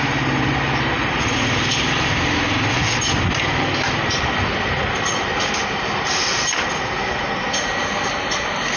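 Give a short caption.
Canon LBP6300dn laser printer running.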